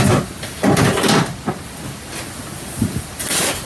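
Paper and plastic sheets rustling as they are handled, in three short bursts: just after the start, about a second in, and near the end.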